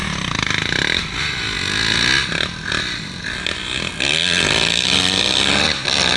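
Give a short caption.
Dirt bike engine running hard under riding load.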